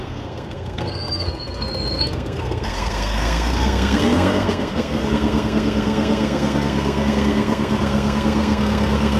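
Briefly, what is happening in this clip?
Off-road race car engines idling.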